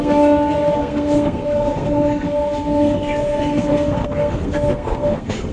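Suburban local train's horn sounding one long steady blast of nearly six seconds, over the running rumble of the moving train.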